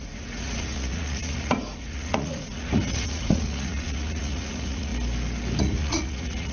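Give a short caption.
Spring onions, garlic and chilli sizzling in hot oil in a pan while a spatula stirs.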